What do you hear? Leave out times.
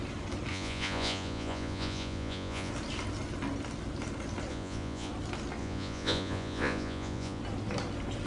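Hot oil in a nonstick frying pan sizzling and crackling steadily just after the heat is turned off. Chopsticks and a metal spoon click against the pan now and then as tuna steaks are lifted out.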